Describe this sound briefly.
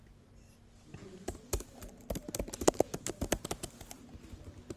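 Computer keyboard being typed on in quick, irregular runs of keystrokes, faint.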